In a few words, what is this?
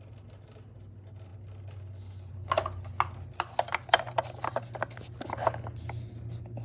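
toy car motor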